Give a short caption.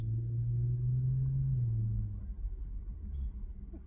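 Lexus GS350's V6, heard from inside the cabin through a newly fitted axle-back exhaust, pulling away under light throttle. The engine note climbs, steps down at a gearshift, holds.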